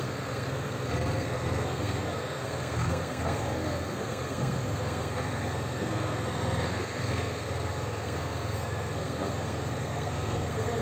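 JCB 3DX backhoe loader's diesel engine running steadily, with a few brief swells in engine note as the machine works on the rubble.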